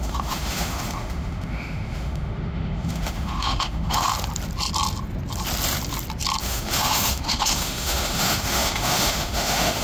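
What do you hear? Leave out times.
A cat chewing dry kibble.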